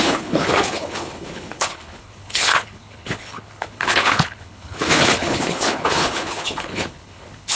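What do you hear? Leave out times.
Plastic bag of bark orchid potting mix rustling while the chunky bark mix is poured and scooped by hand in a plastic basin, in irregular bursts with short pauses between them.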